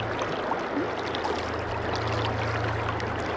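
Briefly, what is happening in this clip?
River current flowing steadily over a shallow riffle: an even rushing water noise, with a few faint small clicks.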